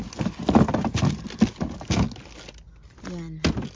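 Plastic-wrapped candy packages and cardboard boxes being handled and shifted in a pile: a quick run of knocks, thumps and crinkles that dies down about two seconds in.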